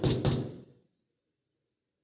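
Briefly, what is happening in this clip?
Knocking on an apartment door.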